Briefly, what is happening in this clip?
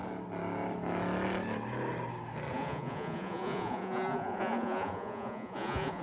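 A car's engine revving hard over and over, its pitch rising and falling again and again, with tyres spinning and squealing as the car does donuts.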